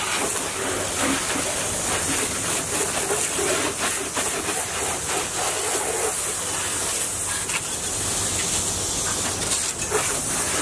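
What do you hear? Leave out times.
Garden hose spray nozzle spraying water over a personal watercraft's hull and seats in a steady hiss, rinsing off salt after a ride in salt water.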